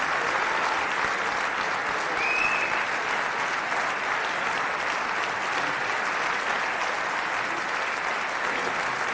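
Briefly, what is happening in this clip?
Concert hall audience applauding steadily, with a few short high calls rising briefly over the clapping.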